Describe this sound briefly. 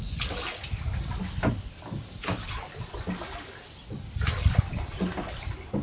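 Water splashing and sloshing in irregular bursts.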